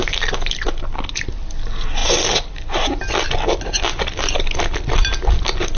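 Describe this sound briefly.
Close-miked eating: crunching and chewing of fried skewer food and spicy fire noodles.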